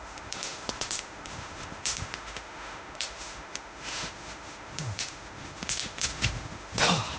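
Small campfire of twigs and sticks crackling, with sharp irregular pops, some loud, from wood that is not quite dry. A brief rustle about seven seconds in.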